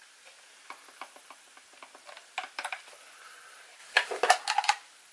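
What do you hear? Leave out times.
Light plastic clicks and taps from a pistol-grip RC transmitter being handled.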